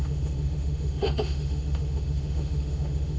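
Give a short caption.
Steady low mechanical hum that runs unchanged throughout.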